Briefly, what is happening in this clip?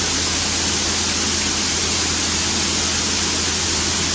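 Washworld Razor touchless car wash spraying high-pressure water over a car.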